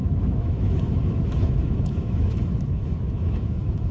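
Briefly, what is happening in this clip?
Strong dust-storm wind buffeting a vehicle, heard from inside as a steady low rumble, with a few sharp ticks of blown grit and debris striking it.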